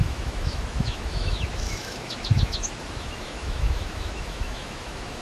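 Outdoor ambience: low rumbling gusts of wind on the microphone, loudest near the start, with small birds chirping: a few falling notes, then a quick run of about four chirps a little before halfway.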